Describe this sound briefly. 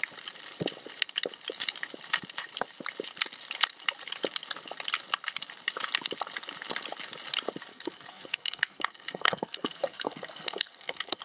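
Coral reef heard underwater: a dense, irregular crackle of snapping shrimp clicks.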